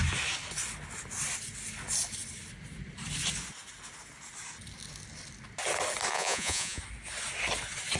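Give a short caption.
Paper stickers and scrapbooking material paper rustling and crinkling as they are handled.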